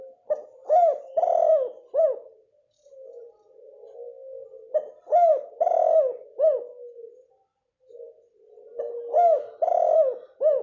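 Spotted dove (tekukur) calling: three coo phrases about four seconds apart, each a quick run of short rising-and-falling notes, with a low steady hum between them. It is a female's call, used as a lure to set a silent male cooing.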